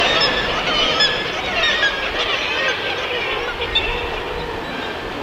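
Several birds calling at once: many short high chirps overlapping, with a lower wavering call about two seconds in.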